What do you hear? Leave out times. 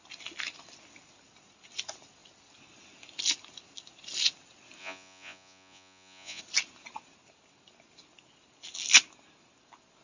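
A goat biting and chewing a fresh cucumber.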